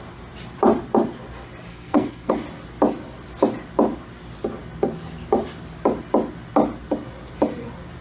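A series of about sixteen sharp knocks on something hard, many coming in quick pairs and spaced irregularly over several seconds.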